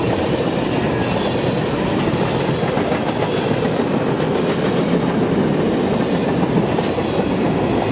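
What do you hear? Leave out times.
Freight train cars (gondolas, tank cars and flatcars) rolling past at track speed: a steady rumble of steel wheels on rail with an occasional click.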